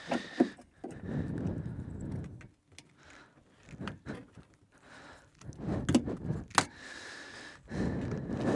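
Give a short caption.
A tire lever clicking and scraping against a bicycle rim as a tire is levered off a velomobile's front wheel by hand, with sharp clicks and bursts of the rubber tire rubbing and sliding along the rim.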